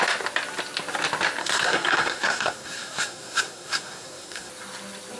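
Crinkling and scratching of a plastic spice bag being handled and opened, a rapid irregular rustle for about three seconds, then a few separate light taps.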